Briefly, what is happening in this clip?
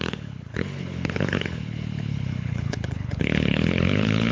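Demon 160cc single-cylinder four-stroke pit bike engine fitted in a mobility scooter, being bump-started.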